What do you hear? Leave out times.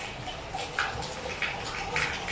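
Rain falling steadily, with many irregular drips and splashes close by.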